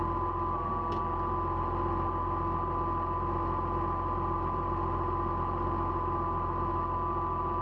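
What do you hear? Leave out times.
Old farm tractor's engine running as it drives.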